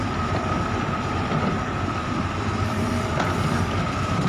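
Heavy diesel engine running steadily under load, a continuous low rumble with a faint steady high whine over it.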